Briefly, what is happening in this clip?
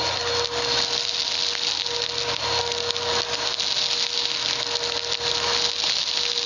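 Bissell PowerForce upright vacuum running steadily on carpet, a constant motor whine and airflow hiss, with a continuous crunchy crackle as confetti is sucked up through the brush head.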